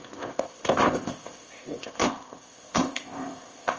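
Metal latches of an aluminium briefcase clicking open: two sharp snaps under a second apart, with lighter clicks and knocks of the case being handled around them.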